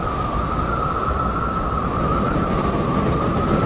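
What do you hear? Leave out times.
Blizzard wind: a loud steady rush with a high whistling tone that wavers slightly in pitch, and a low rumble of wind buffeting the microphone.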